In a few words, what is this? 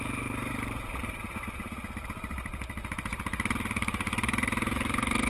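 dirt bike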